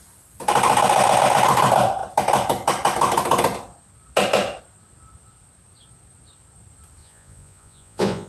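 Rapid metallic clicking and rattling from hand work in an engine bay: a long run of about a second and a half, a second shorter run, then a brief burst in the middle and another near the end.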